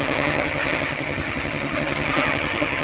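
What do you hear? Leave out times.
Engine-driven mobile circular sawmill ripping waru wood planks.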